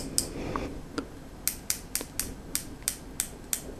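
Light ratcheting clicks of the Squale Super-Squale's 120-click unidirectional dive-watch bezel being turned by hand: a few scattered clicks at first, then an even run of about six clicks a second in the second half.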